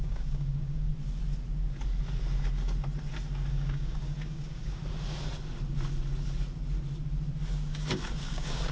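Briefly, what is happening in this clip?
Moving cable car cabin: a steady low rumble.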